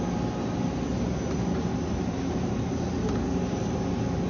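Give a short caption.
Star SR-32J CNC Swiss-type lathe running: a steady mechanical hum with a thin high whine over it.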